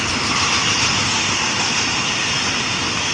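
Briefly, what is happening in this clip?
Freight train passing close by.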